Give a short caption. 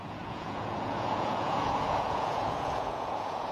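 Highway traffic passing close: a pickup towing a car-carrier trailer goes by with steady tyre and road noise.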